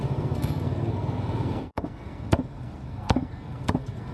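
A low, steady engine rumble that cuts off abruptly about two seconds in; then a butcher's cleaver chopping beef on a wooden chopping block, four chops about two-thirds of a second apart.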